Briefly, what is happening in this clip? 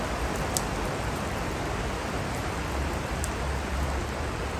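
Steady rain falling, an even hiss with a few faint drop ticks.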